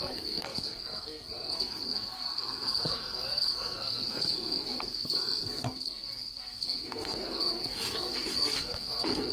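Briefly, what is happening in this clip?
A steady high-pitched insect trill.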